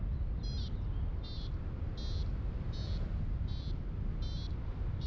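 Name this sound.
variometer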